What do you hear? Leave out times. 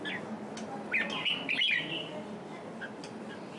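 Red-whiskered bulbul singing short, bright, warbling phrases.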